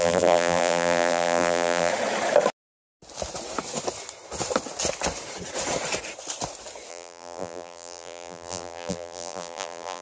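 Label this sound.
river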